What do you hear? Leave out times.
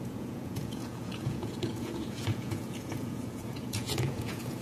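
A person chewing a mouthful of soft canned ravioli, faint and wet, with a few sharp light clicks.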